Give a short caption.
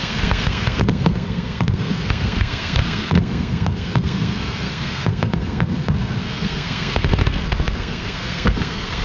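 Fireworks display: a rapid barrage of shell bursts and bangs.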